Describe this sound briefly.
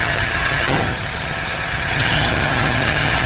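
Takeuchi mini excavator's diesel engine running steadily.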